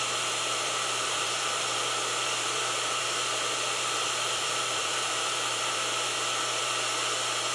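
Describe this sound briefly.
A 120-volt water pump's electric motor running steadily with a low hum and an even whirring rush, powered through its newly replaced pressure switch.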